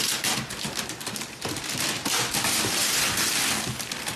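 Wrapping paper being torn and crinkled off a cardboard box in irregular rustles, with a sharper rip a little past halfway.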